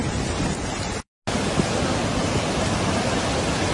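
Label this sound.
floodwater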